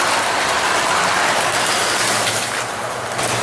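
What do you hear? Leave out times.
Model train running along the layout's track: a steady rolling rattle of wheels on rail with a low motor hum.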